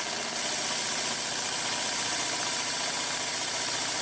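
Small vertical model steam engine running steadily on compressed air, its exhaust a continuous hiss, belt-driving a small model dynamo.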